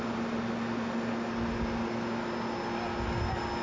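Steady noise with a faint hum, broken by a couple of dull low thumps about one and a half and three and a half seconds in.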